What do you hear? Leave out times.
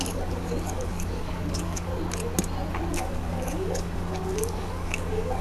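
Close-miked eating sounds of someone eating rice and curry by hand: chewing with many short, wet mouth clicks and lip smacks. A steady low hum runs underneath.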